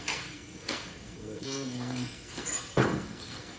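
Knocks and a clunk from engine intake parts being handled and set down on a shop floor. The loudest is a single sharp knock about three seconds in.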